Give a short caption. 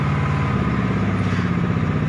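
Diesel engine of a homemade ledok dump truck idling steadily, with a steady high whine over its low hum.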